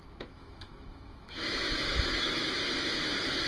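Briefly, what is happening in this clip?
Handheld blower air rushing into the intake of an AMT AT-180 RC turbine engine to spin it up for a manual air start. A few light handling clicks come first.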